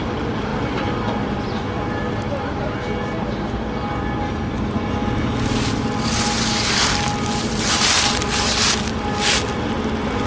Schloßpark, Spandauer Damm, Berlin, Germany - Dryleaves